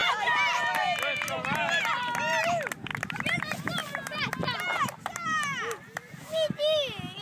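Many high voices of children and adults shouting and calling out at once during a youth soccer game, with long held shouts early on and scattered sharp clicks.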